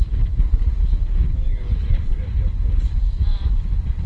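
Wind buffeting the microphone in a loud, rough, uneven low rumble, over the rush of water breaking along the hull of a sailboat heeling under sail.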